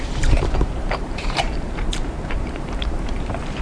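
Close-miked chewing of a soft chicken and cheese enchilada: wet mouth sounds and many short, irregular clicks, with light taps of cutlery on the plate.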